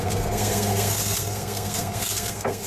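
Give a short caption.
Irregular soft scratching and dabbing of a hand tool working resin into wet fiberglass cloth, pressing the air out of the layup, over a steady low hum.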